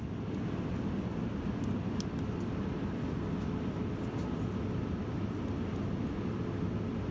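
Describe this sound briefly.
Steady cabin noise inside a Boeing 787-9 airliner: an even low rush of air with a faint steady hum.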